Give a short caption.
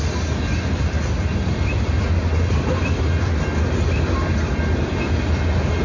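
A long freight train's railcars rolling past with a loud, steady rumble.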